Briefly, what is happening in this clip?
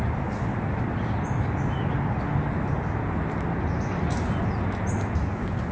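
Steady low outdoor background rumble, with a few faint, short high bird chirps.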